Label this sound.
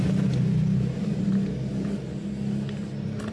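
road traffic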